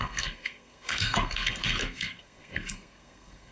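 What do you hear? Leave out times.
Typing on a computer keyboard.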